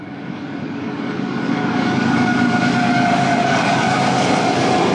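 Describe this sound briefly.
BNSF intermodal freight train approaching and passing.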